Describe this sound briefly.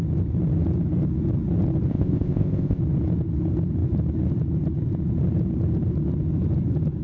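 Boeing 777-300 jet engines at takeoff thrust, heard inside the cabin as a steady, loud, low rumble mixed with airflow noise, through the takeoff roll, lift-off and initial climb.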